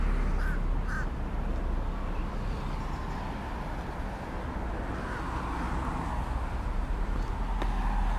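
Two short, harsh bird calls about half a second in, over a steady low rumble of outdoor noise.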